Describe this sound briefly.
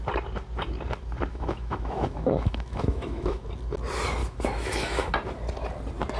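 Close-up mouth sounds of eating.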